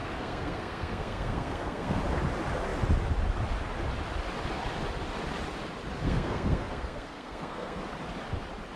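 Sea surf washing on a rocky shore, with gusts of wind buffeting the microphone now and then.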